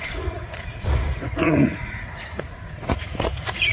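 Aseel chicken, held upside down, giving a short call that falls in pitch, followed about three seconds in by two sharp knocks.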